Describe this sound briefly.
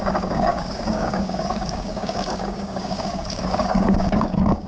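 Mountain bike riding down a rough dirt trail, heard from a camera on the bike or rider: continuous tyre and trail noise with wind on the microphone, and frequent knocks and rattles from the bike going over stones and roots.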